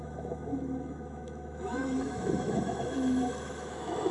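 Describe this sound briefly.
Atlantis tourist submarine's electric thrusters heard underwater.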